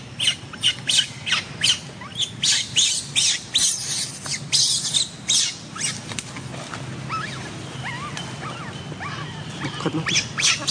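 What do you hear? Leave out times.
Baby macaque screaming in distress.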